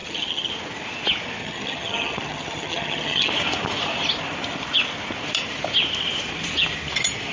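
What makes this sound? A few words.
cooking pot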